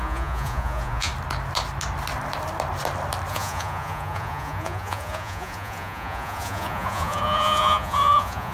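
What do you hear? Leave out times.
Backyard hens clucking.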